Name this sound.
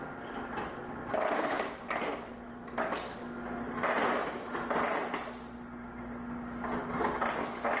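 ice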